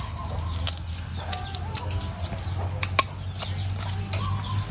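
Chickens clucking faintly, with scattered light clicks over a steady low hum.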